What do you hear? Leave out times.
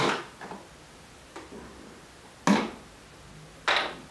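Metal spoon knocking against a plastic tub as sticky honey is scraped off it: four short clinks spread out.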